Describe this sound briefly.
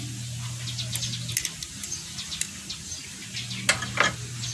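Birds chirping.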